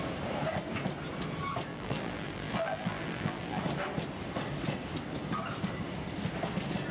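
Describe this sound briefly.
Intermodal freight train's loaded container flat wagons rolling past close by: a steady rumble of wheels on rail with a continual run of clicks and clatter as the wheels pass over rail joints.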